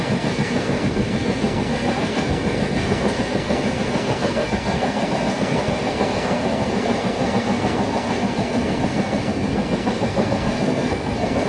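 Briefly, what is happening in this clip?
Train wheels clattering steadily on the rails, heard from aboard a moving train, as a long freight train of open steel wagons passes on the next track.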